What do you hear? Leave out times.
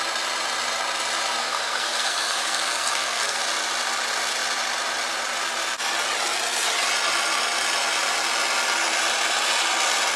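Handheld gas torch burning with a steady hiss as its flame is played over a titanium exhaust header pipe to heat-colour it.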